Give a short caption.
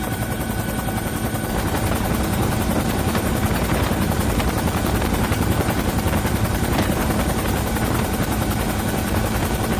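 UH-1N Huey helicopter in flight, heard from inside the cabin.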